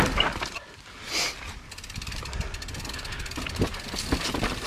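Mountain bike rolling over a rough trail: a steady low rumble from the tyres, with scattered knocks and rattles from the bike, several of them close together near the middle.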